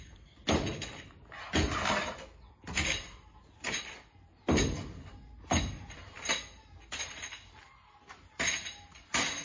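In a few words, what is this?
shovel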